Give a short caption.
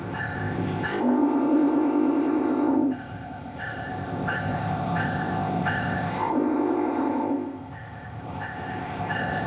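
South Shore Line electric commuter train's air horn sounding three blasts, two long and a shorter third, over the train's steady running noise.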